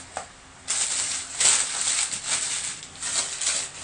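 Gift wrapping paper being torn and crumpled by hand in irregular, crackly bursts.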